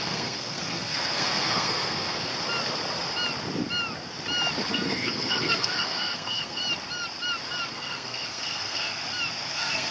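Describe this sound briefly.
Wind on the microphone over open sea water, a steady rushing noise with a constant high hiss.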